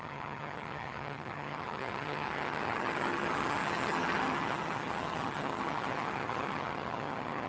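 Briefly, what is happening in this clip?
Light road traffic: a steady rush of distant vehicles on the road.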